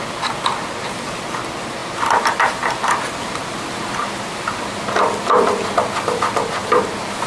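Small clicks and taps of a screwdriver and wire ends on the terminal screws of an electric water heater's heating element as its wires are reconnected, in two loose clusters a few seconds apart.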